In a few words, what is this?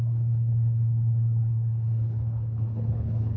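engine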